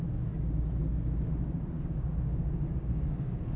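Steady low rumble of outdoor harbour background noise, with no distinct event and a brief click at the very start.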